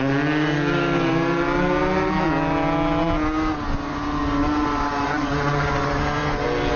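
Motorcycle engine running under way, its pitch rising and falling as the throttle changes, with a brief dip about two seconds in.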